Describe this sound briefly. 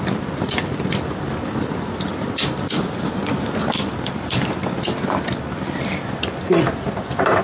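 Irregular sharp clicks and snaps as fingers break up fresh greens and tamarind pods.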